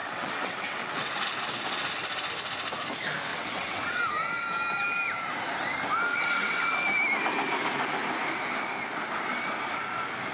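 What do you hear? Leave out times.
Schwarzkopf Jet Star 3 roller coaster train running along its steel track as a steady rushing noise.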